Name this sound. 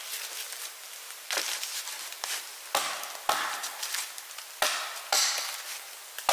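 axe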